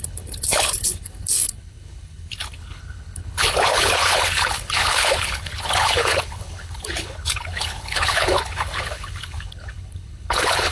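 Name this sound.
water splashing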